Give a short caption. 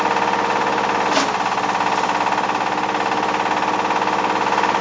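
Engine-driven hammer mill running steadily while grinding dry spruce and hemlock bark into fine sawdust.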